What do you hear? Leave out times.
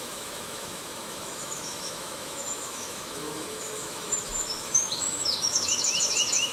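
Wild birds calling.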